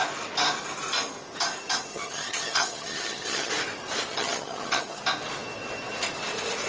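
Empty TTX intermodal flatcars of a freight train rolling past close by: a steady rumble of wheels on rail with frequent, irregular sharp metallic clanks and bangs.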